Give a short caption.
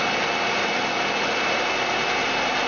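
Milling machine taking a steady face-milling cut across a laminated steel block, a continuous machining noise with the G-clamp's handle rattling against the work.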